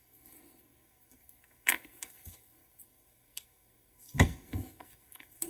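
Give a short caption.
Handling of a small metal volume-control potentiometer and a cotton swab on a cutting mat.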